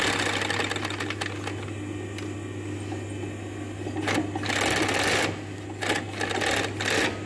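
Kansai Special multi-needle waistband sewing machine stitching denim through a newly fitted waistband folder, as a test run of the folder setup. It runs steadily for about four seconds, then in several short runs, over the steady hum of its motor.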